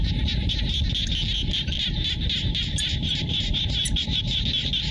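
A dense chorus of frogs calling in a flooded rice paddy: many rapid, overlapping pulsed calls that run on without a break, over a low rumble.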